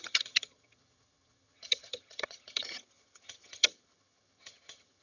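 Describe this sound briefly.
Footsteps crunching and rustling through dry leaf litter and twigs in irregular bursts.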